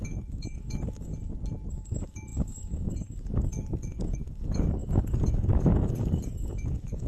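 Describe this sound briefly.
Small bells on a reindeer herd clinking and tinkling irregularly as the animals graze and move, over a constant low rumble.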